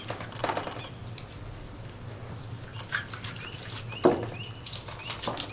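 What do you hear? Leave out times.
Knife cutting raw chicken into pieces on a large metal tray.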